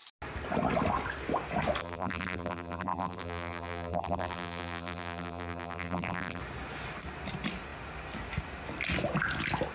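Dog drinking from a stainless steel bowl: loud, messy, irregular lapping and splashing of water, starting about half a second in.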